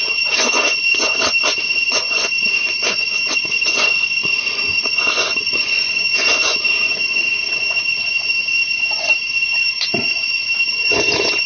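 Close-up eating sounds of a man eating spicy noodles and rice by hand: slurping, chewing and frequent lip smacks and clicks. A steady high-pitched tone runs underneath throughout.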